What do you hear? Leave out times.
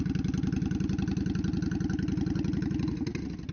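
1998 Honda VT1100 C3 Shadow Aero's V-twin engine running loudly through short, wrapped Hard Krome exhaust pipes, first at a standstill.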